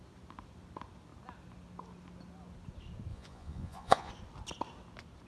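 Tennis serve on a hard court: a few light taps of the ball being bounced before the serve, then one sharp crack of the racket striking the ball about four seconds in, followed by a few lighter taps.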